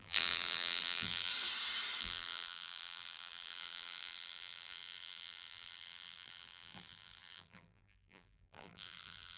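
Loud hiss of escaping compressed air that starts suddenly, fades slowly over several seconds, cuts off, and comes back fainter near the end.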